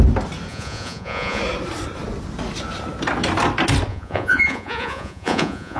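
A few knocks and thumps at a wooden interior door, the loudest a low thump about a third of half a second in and another about three and a half seconds in, with lighter clicks near the end.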